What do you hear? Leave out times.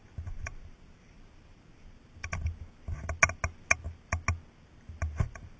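Camera handling noise: irregular sharp clicks and light knocks with dull low thumps as the camera and helmet are moved about.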